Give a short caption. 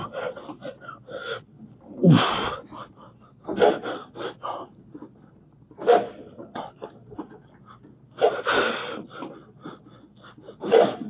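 A man breathing hard and forcefully through a set on a leg machine.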